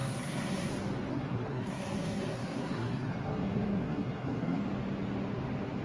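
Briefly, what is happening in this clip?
Vintage IRT subway train of R33 and R36 cars running along the track: a loud, steady noise with a low hum underneath.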